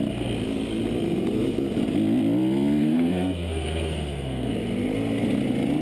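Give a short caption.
The single-cylinder two-stroke engine of a 2012 KTM 125 SX motocross bike, heard from on board, revving hard as it is ridden. The revs climb, hold and drop several times.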